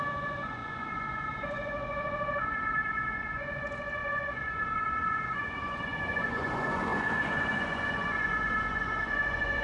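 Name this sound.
ambulance siren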